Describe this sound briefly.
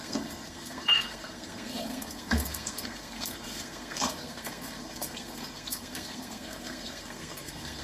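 Scattered clinks and knocks of steel kitchenware being handled, over a steady low hum, with some watery sounds.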